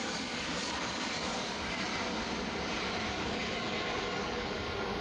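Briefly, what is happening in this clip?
Airbus A320-family twin-jet airliner climbing out after takeoff: a steady jet engine roar.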